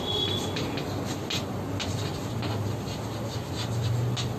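Chalk writing on a blackboard: the light scrape of chalk strokes, broken by a few sharp taps as the chalk strikes the board, the loudest about one and a half seconds in.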